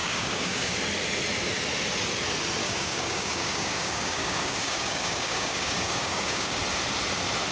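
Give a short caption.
Small waterfall cascading down bare rock slabs into a pool: a steady, unbroken rush of falling water.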